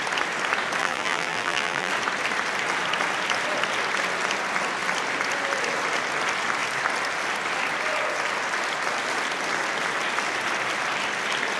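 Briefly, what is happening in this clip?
Audience applauding steadily after a solo piano performance.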